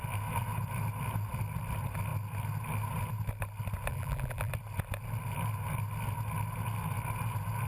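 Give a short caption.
Steady rush of riding wind on a bike-mounted camera's microphone, mixed with the low rumble of road-bike tyres on pavement, at about 15 to 20 mph.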